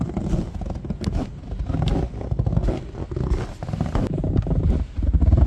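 Boots crunching through fresh, dry snow in steady walking footsteps, about one step a second.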